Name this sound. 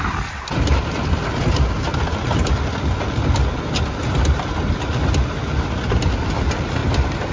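hail on car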